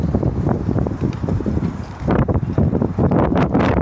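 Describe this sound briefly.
Wind buffeting the microphone.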